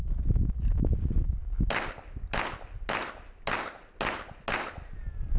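Six pistol shots fired in quick, even succession, about one every half second, starting about one and a half seconds in.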